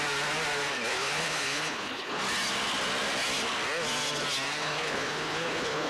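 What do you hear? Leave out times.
Two-stroke motocross bike engine revving hard and unevenly, its pitch rising and falling repeatedly as the throttle is worked on sand.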